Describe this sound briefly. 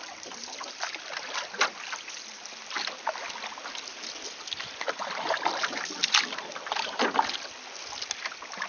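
Canoe being paddled across calm water: paddle blades dipping and pulling.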